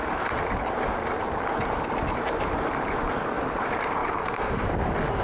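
Wind buffeting the microphone of a bike-mounted action camera during a bicycle ride, a steady rumbling hiss, with a few faint clicks.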